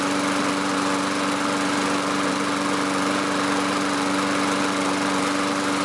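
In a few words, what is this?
lawn mower engine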